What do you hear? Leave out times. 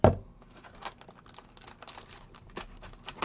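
Cardboard trading-card hobby box being opened by hand.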